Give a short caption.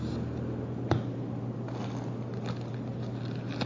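Matte white plastic card sleeves and their plastic pack being handled.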